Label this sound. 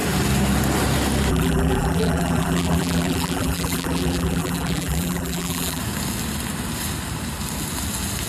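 road traffic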